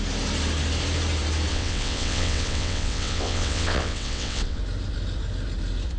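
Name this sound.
car engine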